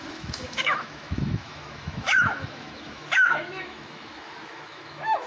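Irani teetar (partridge) calling among hens and chicks: four short, sharp calls about a second apart, the middle two the loudest, with a low thud about a second in.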